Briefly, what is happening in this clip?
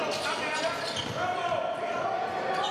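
A basketball bouncing on a hardwood gym floor in live game play, the bounces echoing around the hall, with voices of players and onlookers throughout.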